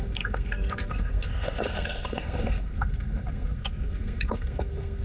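Two people slurping and chewing rice porridge from small bowls, with scattered small clicks and one sharper click about four and a half seconds in.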